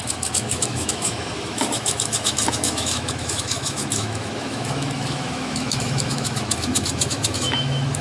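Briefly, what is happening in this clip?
Quick back-and-forth scraping strokes of an abrasive sanding block rubbed over the plastic top of a small motorcycle battery, over a steady low hum like a running engine.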